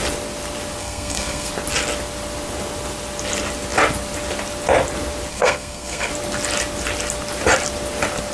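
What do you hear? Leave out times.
A large spoon mixing a plate of bibimbap: scattered knocks and scrapes of the spoon against the plate.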